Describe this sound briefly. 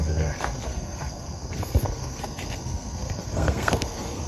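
A steady insect chorus, with footsteps and light handling taps as the person holding the camera moves about.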